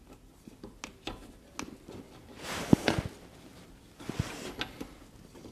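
Plastic dipstick cap of a Briggs & Stratton 450 series mower engine being twisted into its oil filler tube, struggling to catch the thread: light clicks and scrapes, with two longer rustles about two and a half and four and a half seconds in.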